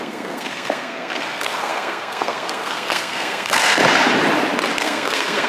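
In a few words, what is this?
hockey skates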